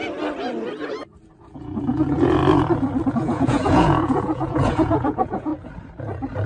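A high, wavering sound cuts off abruptly, and then a lion gives a deep, rapidly pulsing growl. It starts about a second in, eases briefly near the end and picks up again.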